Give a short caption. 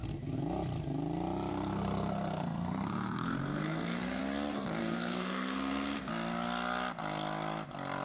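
Suzuki V-Strom 650's V-twin through a Delkevic carbon full exhaust with the baffle removed, pulling away hard and accelerating up through the gears, the pitch dropping at each shift and climbing again as it fades into the distance.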